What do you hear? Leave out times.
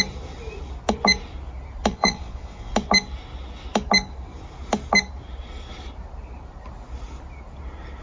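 Buttons on a myenergi Zappi EV charger's keypad being pressed, each press giving a short, sharp beep.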